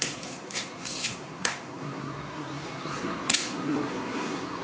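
Pentax ME 35mm SLR's mechanism clicking: four quick small clicks in the first couple of seconds, then one louder sharp click about three and a half seconds in as the shutter fires and opens.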